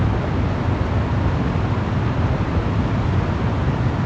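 Steady rushing of wind across the microphone, with an uneven low rumble.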